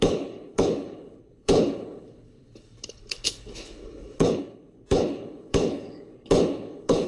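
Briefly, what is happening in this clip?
Pistol shots fired in quick strings, about seventeen in all, each ringing out with a short echo from the metal shed roof.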